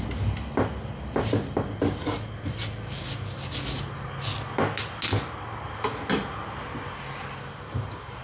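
Kitchen knife cutting watermelon slices on a thick wooden chopping block: a scattering of short, sharp knocks as the blade goes through the rind and strikes the wood, several clustered about four and a half seconds in. A steady high, thin insect-like trill runs underneath.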